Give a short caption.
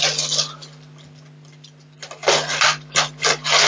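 Pink plastic packaging bag crinkling and rustling in irregular bursts as a laptop is handled inside it and slid out, over a faint steady low hum.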